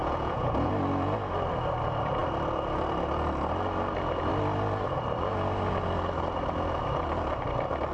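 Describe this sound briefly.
Dirt bike engine running steadily under load on a trail climb, heard loud and close from the bike carrying the camera, with a dense rushing noise over it; the bike is a 2014 Yamaha WR450F, a single-cylinder four-stroke.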